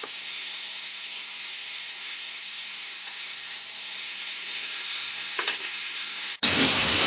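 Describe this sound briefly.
Entrecôte steaks frying in a hot cast-iron grill pan, with a steady high sizzle.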